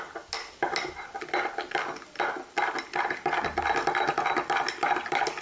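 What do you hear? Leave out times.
A long metal spoon stirring instant rice latte into hot water in a glass tumbler, clinking rapidly against the glass, which rings.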